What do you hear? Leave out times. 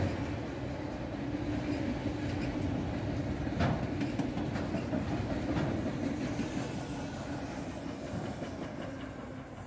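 Freight train of autorack cars rolling past, wheels clacking over the rail joints with a steady hum.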